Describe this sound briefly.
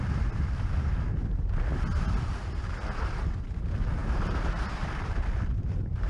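Wind buffeting a GoPro Hero 5 Session's microphone during a fast ski descent.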